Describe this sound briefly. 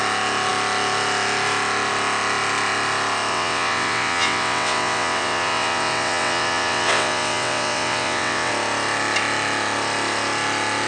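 Hydraulic press's pump motor running steadily with a low pulsing hum as the ram squeezes a sledgehammer. A few sharp cracks come as the wooden handle splits.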